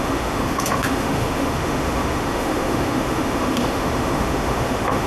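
A few light, sharp clicks from alligator-clip test leads and capacitor wires being handled, over a steady faint hiss.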